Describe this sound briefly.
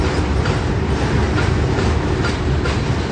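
Iron-ore freight wagons rolling past close by.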